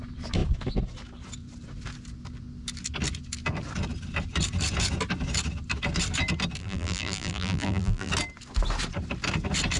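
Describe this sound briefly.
Hand ratchet clicking in quick, repeated strokes, with metallic clinks of the tool, as the nuts on the truck's rear-axle leaf-spring U-bolts are run down and tightened.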